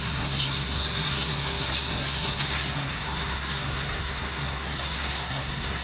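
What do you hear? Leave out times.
Engine of a Haulotte H21TX 4x4 boom lift running steadily, a constant low hum, as the boom is operated.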